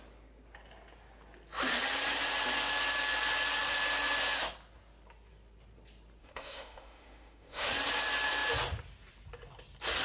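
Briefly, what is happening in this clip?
Cordless drill-driver backing out the screws of a wall switchboard's cover plate: two brief blips of the trigger.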